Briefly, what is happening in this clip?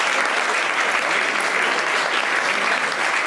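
Audience applauding steadily, a dense continuous clapping that does not let up.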